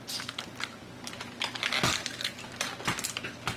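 Small plastic doll-playset accessories clicking and clattering as they are handled and set into the box's plastic tray: irregular light clicks, with a few sharper knocks.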